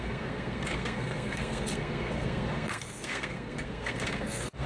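Colouring supplies being rummaged through and picked out by hand on a craft table: a scatter of light clicks and clatters over a steady background hiss, with a brief dropout near the end.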